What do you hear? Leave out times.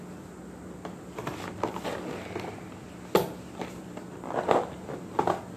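Fingernails picking at and peeling packing tape on a cardboard toy box: scattered short rustles, scrapes and crinkles.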